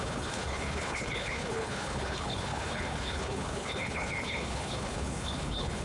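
Small birds chirping: short high chirps repeating every fraction of a second, with two brief trills, over a steady background hum of outdoor noise.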